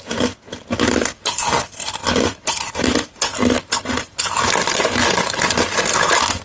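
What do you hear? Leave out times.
Close-up crunching of frozen crushed ice being chewed, a dense, irregular run of crisp cracks and crackles, with fingers picking through the ice in a plastic tub.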